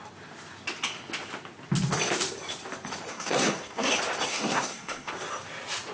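Irregular knocks and thuds of a lifter moving about and handling gym equipment between sets of chin-ups, the loudest a dull thump about two seconds in.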